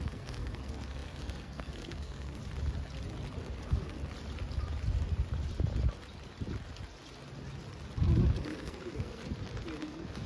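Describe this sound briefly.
Rain pattering on an umbrella overhead, a steady spatter of drops with a low rumble underneath.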